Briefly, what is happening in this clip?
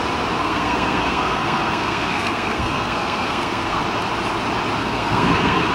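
OSE class A.351 diesel locomotive, with its Pielstick engine, running steadily as it stands at the head of its train.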